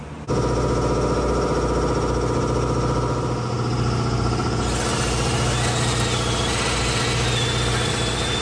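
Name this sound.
power tool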